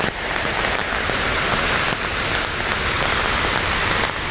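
Steady rain falling on forest foliage, with scattered drops ticking close by.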